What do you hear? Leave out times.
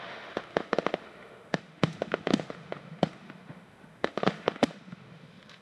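Aerial fireworks shells bursting in a rapid, irregular series of sharp bangs.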